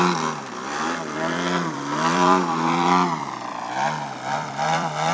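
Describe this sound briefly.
Engine and propeller of a 3D aerobatic RC model aeroplane in flight, the pitch rising and falling again and again as the throttle is worked through the manoeuvres.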